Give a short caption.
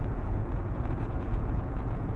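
Steady low rumble of tyres, engine and wind from inside a car cruising on a highway, picked up by a dashcam microphone.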